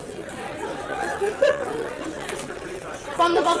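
Party guests chattering in a large room while the speech pauses, with the speaker's amplified voice coming back in near the end.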